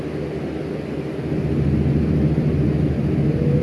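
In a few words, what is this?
hum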